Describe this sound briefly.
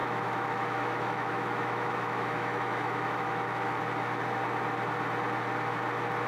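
Countertop microwave oven running mid-cycle: a steady hum and fan whir that stays unchanged throughout.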